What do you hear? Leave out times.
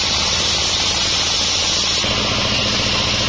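Homemade band sawmill running, its blade cutting lengthwise through a mahogany log: a steady high hiss of the cut over the machine's hum.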